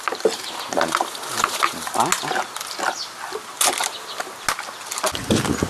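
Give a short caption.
Metal spoon stirring a chilli and lime dressing in a wooden mortar, knocking against the sides in a string of sharp, irregular clicks.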